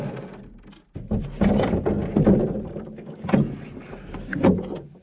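Camping gear being handled and packed: a long rustling scrape, then a run of uneven knocks and scrapes.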